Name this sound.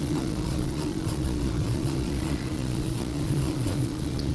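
pencil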